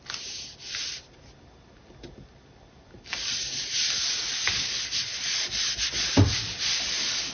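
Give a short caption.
Hands rubbing a sheet of patterned scrapbook paper onto cardstock to smooth it down.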